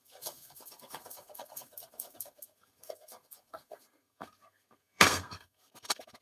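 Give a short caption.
Hands tousling and flicking up a mannequin head's freshly cut hair, in a run of soft, irregular rustles and small clicks.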